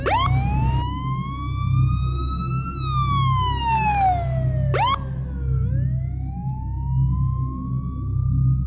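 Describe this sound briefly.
A police siren wailing in slow sweeps.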